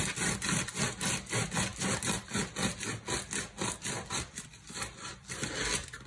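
A long knife sawing through the crisp crust of a freshly baked sourdough loaf on a wooden board, in quick back-and-forth strokes of about five or six a second that grow fainter over the last couple of seconds as the cut goes through.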